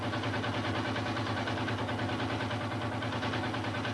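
A machine running steadily, a low hum with an even, rapid pulse like an engine at idle.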